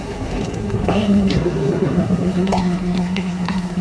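Wine being poured into tasting glasses, with scattered light clinks of glass over a steady low hum.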